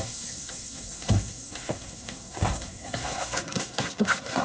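Food frying with a faint steady sizzle, with a couple of knocks as utensils and food are handled, then a run of quick light clicks near the end.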